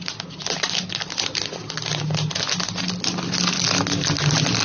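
A foil-lined kraft-paper snack pouch being torn open by hand: crinkling and crackling of the stiff packaging, growing denser and louder over the last second and a half.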